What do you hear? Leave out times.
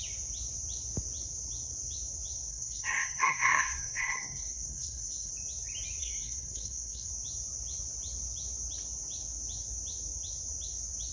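Forest insects keep up a steady high-pitched drone with a fast, regular ticking.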